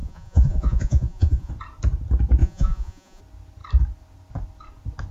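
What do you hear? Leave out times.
Typing on a computer keyboard: keys clicking in irregular bursts with short pauses between them, over a faint steady hum.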